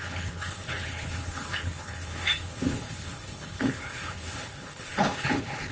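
Mostly quiet, with a few faint short vocal sounds from a baby bouncing in a doorway jumper, and one louder, sharp short sound about five seconds in.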